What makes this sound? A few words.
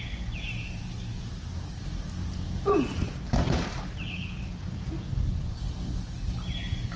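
pool float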